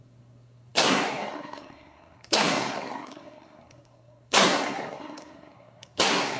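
Four gunshots in an indoor shooting range, about one and a half to two seconds apart, each with a long echoing decay.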